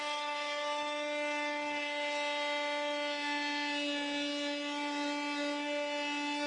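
Power saw running steadily, undercutting a wooden door jamb at a marked height so vinyl plank flooring and its underlayment can slide beneath it; a steady, even whine.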